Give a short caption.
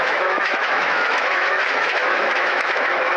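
Lada Samara (VAZ 2108) rally car's four-cylinder engine driven hard, heard inside the cabin over loud road noise; the engine note climbs and drops back at gear changes.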